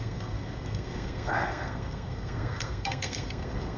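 Wire strippers working on a small insulated wire: a short scrape about one and a half seconds in, then a few light, sharp clicks near the end, over a steady low hum.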